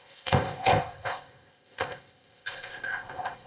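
Handling knocks and clicks as a part is tried on a sewing machine. A sharp knock comes about half a second in, then a few lighter clicks and rattles follow.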